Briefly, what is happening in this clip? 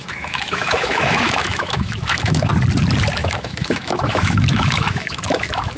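A wooden paddle working the sea beside a small outrigger boat: water splashing and trickling around the blade, with scattered sharp knocks.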